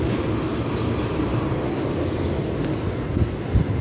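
Steady outdoor rush of wind and distant urban traffic, with a couple of brief low wind bumps on the phone's microphone near the end.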